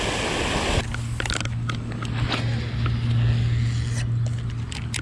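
Rushing water in the first second, then a baitcasting reel being cranked to work a topwater lure: a steady low whir with light clicks and ticks, and one sharper click near the end.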